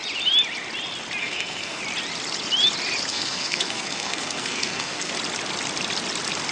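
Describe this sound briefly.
Wild birds chirping and calling, many short rising notes, as a nature soundscape.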